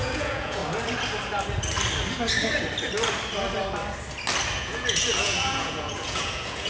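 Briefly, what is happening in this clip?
Badminton rackets hitting a shuttlecock: many short, sharp hits scattered throughout, over the voices of players talking in the background.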